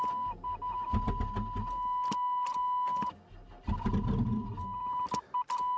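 Chevrolet Celebrity's starter cranking the cold engine in two sluggish attempts, with clicking, on a battery that has gone flat from sitting too long; the engine does not catch. A steady, high-pitched dashboard warning buzzer sounds throughout and falters when the starter draws current.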